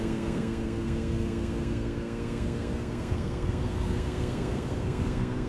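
Honda CBR1000RR inline-four engine running at a steady cruising speed, its note holding one pitch with no revving, over a low rush of wind on the helmet-mounted microphone.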